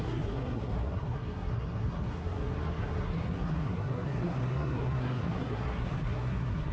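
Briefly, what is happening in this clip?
Steady low engine and road rumble inside a moving passenger minibus.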